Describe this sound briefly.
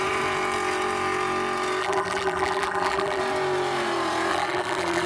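Holden VP Commodore V8 engine held at high revs in a burnout.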